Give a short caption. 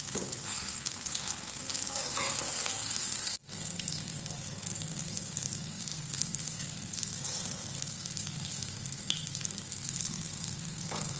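Chicken kababs shallow-frying in hot ghee in a metal frying pan: a steady sizzle. A few light clicks and scrapes come from the metal slotted spatula as the kababs are turned.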